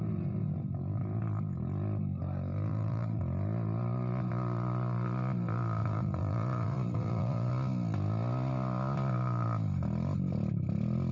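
Dirt bike engine revving up and down over and over as it labours up a steep rocky trail slope.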